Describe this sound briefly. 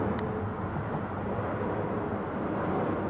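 Swiss Airbus A330 airliner flying low overhead with its landing gear down on approach.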